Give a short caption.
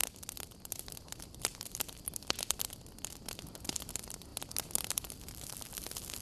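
Wood fire crackling: irregular sharp pops and snaps over a faint steady hiss.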